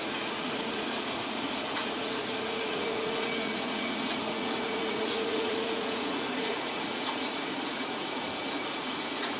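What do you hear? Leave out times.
Plastic hose extrusion line running.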